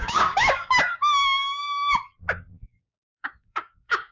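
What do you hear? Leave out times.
A man and a woman laughing hard.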